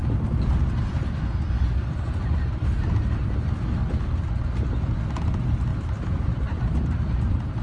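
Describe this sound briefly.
Cabin noise of a 2011 VDL Bova Futura coach on the move: a steady low drone of engine and road rumble, with tyre noise over it.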